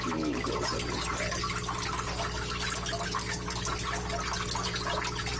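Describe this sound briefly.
Steady trickling and splashing of running water, over a low, even electrical hum.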